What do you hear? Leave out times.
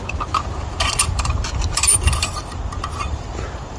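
Light metallic clicks and clinks of an old gas lantern on a blue gas cartridge being handled.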